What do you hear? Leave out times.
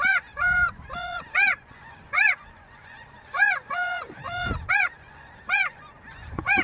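Snow geese calling.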